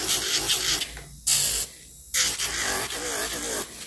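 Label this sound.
nail drill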